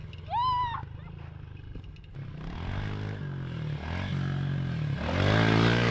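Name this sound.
dirt bike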